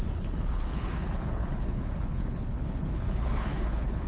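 Steady low rumble of a car driving at highway speed, heard from inside the cabin: engine and tyre noise on the road.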